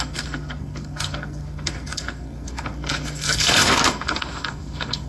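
A bag of tapioca flour crinkling and rustling as it is opened and handled, with small crackles throughout and a louder rustle about three seconds in as a measuring spoon goes into the bag.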